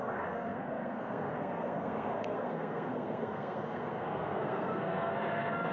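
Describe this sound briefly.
Airbus A380 on final approach, its four Rolls-Royce Trent 900 turbofans running at approach power in a steady jet roar that grows steadily louder as the airliner comes closer, with faint engine whine tones that bend in pitch as it passes.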